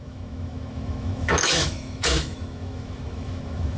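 Rifle bolt pushed forward over a cartridge: a metallic slide about one and a half seconds in, then a sharp clack as the bolt closes and locks, chambering the round. A steady low hum runs underneath.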